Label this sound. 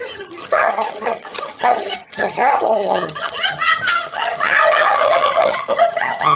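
dog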